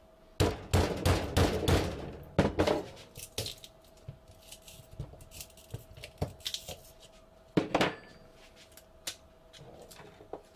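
Metal-on-metal hammer strikes and prying on a microwave oven transformer's steel core, working loose the hacksawed-through secondary winding. A quick run of sharp knocks about half a second in, then a few more about two thirds of the way through, with light clinks and scrapes between.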